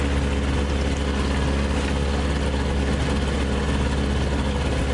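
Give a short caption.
Small boat's outboard motor running steadily under way.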